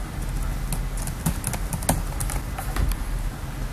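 Computer keyboard keys clicking in a quick, irregular run as a password is typed.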